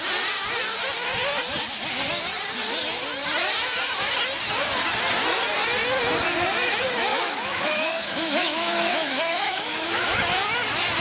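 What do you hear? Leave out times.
Several 1/8-scale nitro RC buggies' small two-stroke glow engines revving at once, high-pitched, their pitch rising and falling as they accelerate and back off, the engines overlapping without a break.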